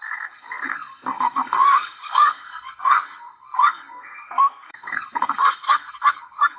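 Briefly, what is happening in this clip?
White-breasted waterhen calling.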